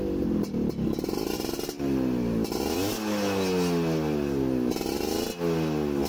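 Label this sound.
motorcycle engine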